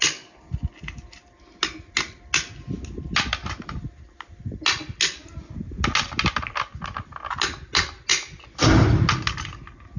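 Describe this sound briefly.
Walnuts being cracked by striking them with a hand-held stone against a stone block: clusters of sharp cracks and taps as the shells break.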